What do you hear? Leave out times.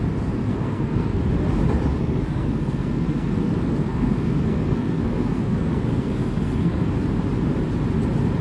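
Inside a Montreal metro Azur rubber-tyred train car running between stations: a steady low rumble.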